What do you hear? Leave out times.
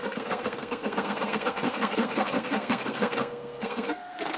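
A carrot being grated on a plastic hand grater into a pot.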